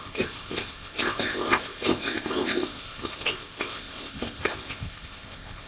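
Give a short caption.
Chopped onions sizzling in hot oil in an aluminium pot while a steel spoon stirs and scrapes them, clicking now and then against the pot.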